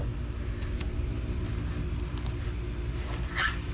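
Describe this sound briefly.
A steady low machine hum throughout, over a fillet knife cutting through a black drum's flesh and rib bones on a stainless steel table: a few short knocks and scrapes.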